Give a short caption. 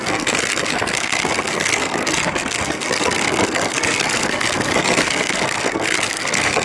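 Steady rush of wind over the microphone, with tyre hiss from a track bicycle riding on the concrete velodrome at about 25 mph.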